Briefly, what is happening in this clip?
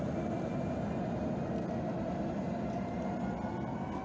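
ED76 electric multiple unit pulling away from the station: a steady hum.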